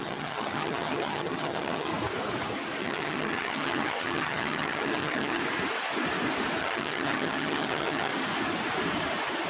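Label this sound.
stream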